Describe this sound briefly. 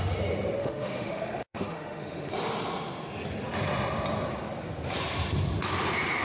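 Badminton doubles play in a reverberant hall: racket strikes on the shuttlecock and thuds of players' footwork on the court, with two brief high squeaks of shoes on the court surface.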